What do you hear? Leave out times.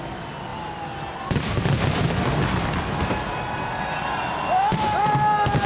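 Fireworks display: aerial shells bursting in sharp bangs with crackling in between.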